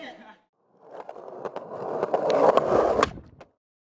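Skateboard wheels rolling on pavement, growing louder, with a run of sharp clicks, then cutting off suddenly near the end.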